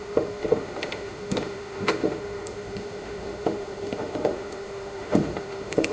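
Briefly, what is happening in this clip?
Scattered small clicks and taps of a 3D-printed plastic lock pick and tension tool working in a door lock's keyway.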